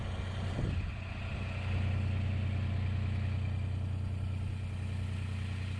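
Utility vehicle's engine idling steadily, with a brief knock or clatter about a second in.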